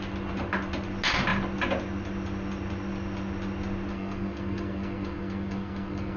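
Gas stove igniter clicking rapidly as the control knob is held to light the burner, over a steady low hum, with one knock about a second in.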